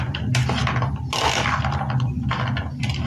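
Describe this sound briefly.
A spoon stirring chopped salad in a bowl, scraping and clinking against the bowl.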